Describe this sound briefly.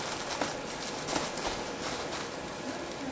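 Hands patting and pressing crumbly cake pieces into a plastic-lined baking pan: soft scattered pats and light crinkles of the plastic film over a steady faint hiss.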